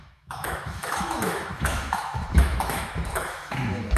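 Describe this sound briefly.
Table tennis balls clicking off bats and tables in quick rallies on two tables at once, irregular sharp ticks overlapping.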